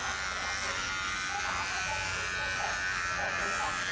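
Electric hair clipper buzzing steadily as it shaves hair close to the scalp.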